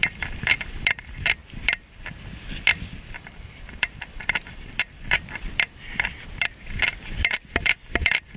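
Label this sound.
footsteps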